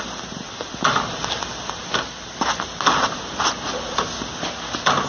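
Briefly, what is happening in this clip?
Wooden gear clock (Clock Number Six design) ticking.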